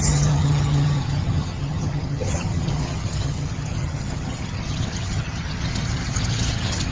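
Water poured from a small steel bowl onto dry soil around freshly planted chilli seedlings, in a few short splashes, over a steady low hum.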